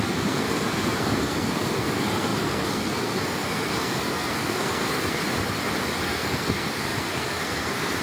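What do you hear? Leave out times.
Sea surf on a sandy beach: low waves breaking and washing up the shore, a steady rushing noise with slight swells in loudness.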